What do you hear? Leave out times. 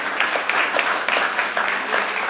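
A small group of people applauding, many hands clapping steadily together.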